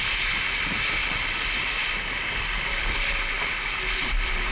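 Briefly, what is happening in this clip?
Steady rush of water and wind along a Musto Skiff's hull as the dinghy sails.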